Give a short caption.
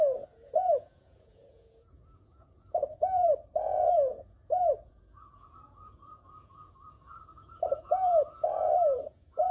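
Spotted dove cooing.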